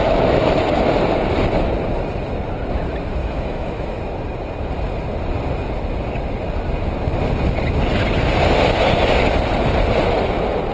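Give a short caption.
Airflow of a paraglider in flight rushing over the microphone.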